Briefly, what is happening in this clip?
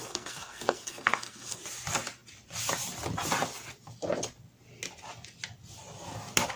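Thick card stock being creased on a folding board and folded in half, the fold pressed down firmly: irregular rubbing and scraping strokes of paper on board, with a few light taps.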